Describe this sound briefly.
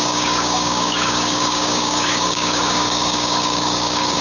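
Steady hum of running aquarium equipment with air bubbling up through the tank water, and faint scattered ticks.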